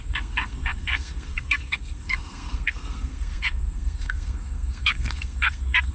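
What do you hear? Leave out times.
Birds calling.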